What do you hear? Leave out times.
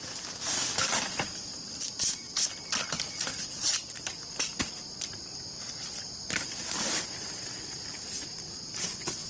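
Insects droning with a steady high buzz, over irregular sharp snaps, crackles and tearing of plant stalks and leaves being handled.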